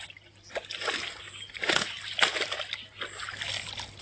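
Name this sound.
water splashing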